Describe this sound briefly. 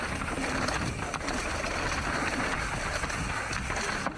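Mountain bike rolling down a rocky trail: a steady rush of wind on the microphone over the rumble of tyres on rock and gravel, with a few sharp knocks.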